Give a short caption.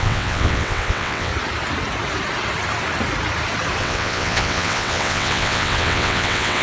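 Shallow mountain stream running over rocks: a steady, even rushing of water.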